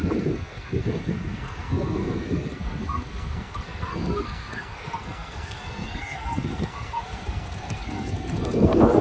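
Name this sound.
wind noise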